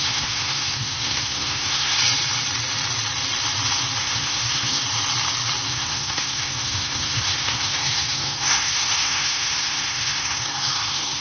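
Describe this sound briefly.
A piece of beef round searing in olive oil in a frying pan, sizzling steadily.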